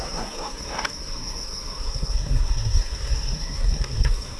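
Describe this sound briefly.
Wind buffeting the microphone in gusts.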